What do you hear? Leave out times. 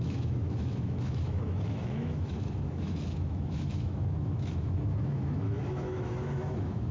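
Dirt-track modified race cars' engines running loudly together, a low rumble rising and falling as they rev.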